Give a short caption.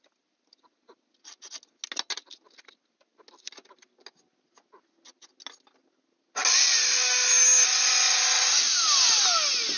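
Electric sliding mitre saw cutting wooden boards: five loud runs, each starting abruptly and winding down with a falling whine. Before them come light taps and knocks of boards being handled.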